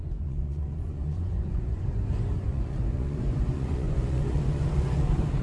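Maruti Suzuki Dzire's engine accelerating hard, heard from inside the cabin, its drone rising steadily in pitch and loudness.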